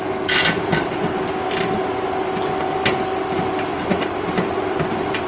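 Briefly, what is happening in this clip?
Scattered light clicks and taps as a sheet-steel mini-split wall-mounting bracket is handled and positioned against the wall.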